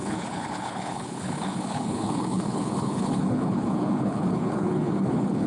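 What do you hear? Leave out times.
Pierce fire engine's diesel engine running steadily.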